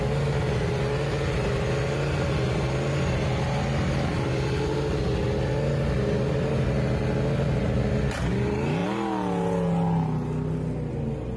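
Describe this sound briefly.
Superbike racing motorcycle engines running, mostly at a steady idle.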